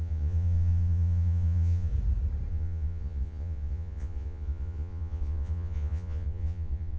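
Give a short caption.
Low, steady engine and road rumble heard from inside a moving bus.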